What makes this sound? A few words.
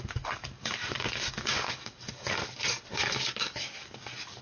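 comic book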